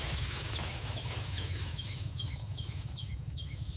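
Insects calling: a steady high-pitched drone with a short chirp repeating about two to three times a second, over a low rumble.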